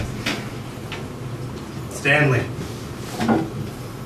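A few light knocks on the stage floor, then a man's short groans of effort, about two seconds in and again near the end.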